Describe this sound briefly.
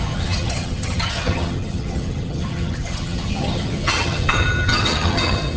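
Hand-washing dishes at a sink: ceramic plates and bowls clinking and clattering against each other and a stainless steel basin, over and over, with tap water running into a bowl.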